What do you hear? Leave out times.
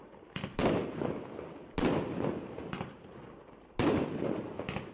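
A 1.2-inch, 19-shot fireworks cake firing its shots in sequence.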